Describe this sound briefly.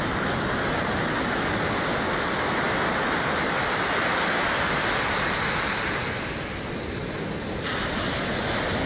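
Steady rushing of surf on a beach.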